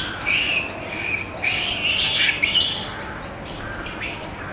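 Short, harsh squawking animal calls repeated in quick succession for about three seconds, then one more after a short pause.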